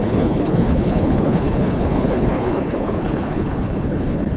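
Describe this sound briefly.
Ocean surf breaking and washing over shallow sand, a steady rushing wash, with wind buffeting the microphone.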